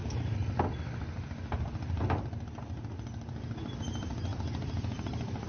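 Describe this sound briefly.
Motorcycle and car engines running as vehicles drive off a river ferry.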